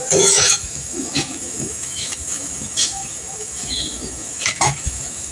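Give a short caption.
Metal slotted skimmer scraping and clinking against the wok and bowl as fried falafel are lifted out.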